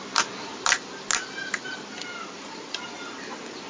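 Avalanche slime being squeezed and worked in the hands, giving sharp popping clicks as air pockets burst: three loud pops in the first second and a half, then a few softer ones.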